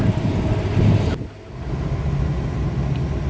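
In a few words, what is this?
car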